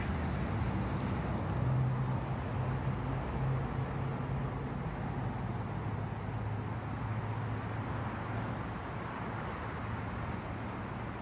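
Steady rumble and hiss of freeway traffic on the elevated roadway overhead, fading out near the end.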